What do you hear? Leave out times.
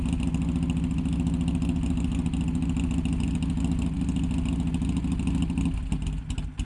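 Harley-Davidson Sportster's air-cooled V-twin starting: a few faint clicks.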